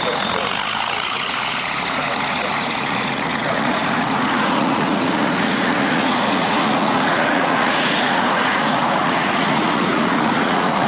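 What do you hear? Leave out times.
P-51D Mustang's Packard Merlin V-12 engine running on the ground as the fighter taxis, its propeller turning.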